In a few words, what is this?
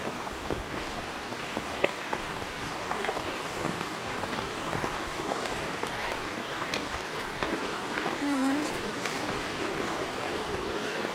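stream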